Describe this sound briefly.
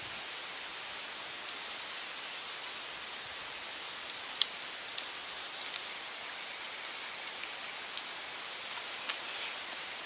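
Insects calling in one steady, high-pitched, unbroken drone, with a few faint scattered clicks.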